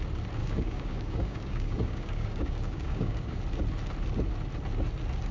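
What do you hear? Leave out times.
Rain falling.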